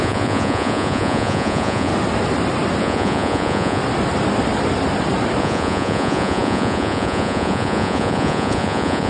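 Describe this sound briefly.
Flowing river water, a steady even rushing with no change in level.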